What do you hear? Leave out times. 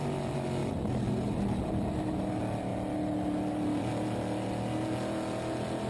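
Small-block V8 of a supermodified race car heard from the open cockpit, run hard around an oval.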